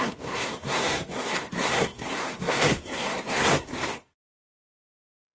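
Hand saw cutting in quick, even back-and-forth strokes, about ten strokes at a little over two a second. It stops abruptly about four seconds in.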